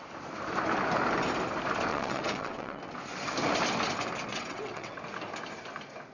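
A latch clicks open, then a corrugated steel roll-up door rattles loudly as it is pushed up and rolls open, the rattling dying away near the end.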